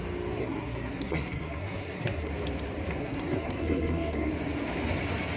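Steady low rumble of road traffic in the background, with a few light clicks as copper coil wire is handled and pressed into the stator slots of a motor being rewound.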